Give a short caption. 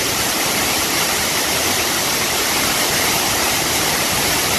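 Waterfall: the steady rush of a large volume of water falling over a cliff onto rocks.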